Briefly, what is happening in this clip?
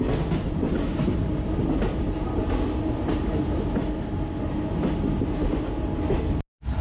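Indian Railways passenger train running along the track: a steady, loud rumble of the coaches with wheels clacking over rail joints.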